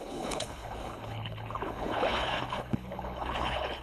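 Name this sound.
shotgun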